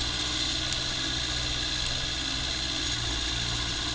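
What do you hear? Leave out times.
Toyota Lucida's turbodiesel engine running steadily, heard from a microphone mounted under the car while it drives, with road noise.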